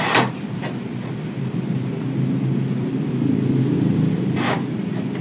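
Miter gauge of a Modern M608 table saw being slid and rocked in its miter slot, its bar shimmed to take out the play: a low rubbing with brief scrapes just after the start and near the end, over a steady low hum.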